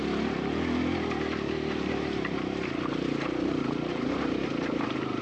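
Kawasaki KLX140RF dirt bike's single-cylinder four-stroke engine chugging at low revs in a low gear, its pitch wavering as the throttle is worked, while crawling over loose boulders. Scattered knocks and clatters come from the bike and tyres striking rocks.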